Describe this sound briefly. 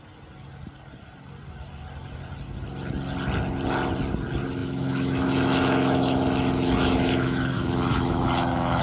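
Cessna 182 Skylane's six-cylinder piston engine and propeller running hard as the plane flies low overhead and climbs away.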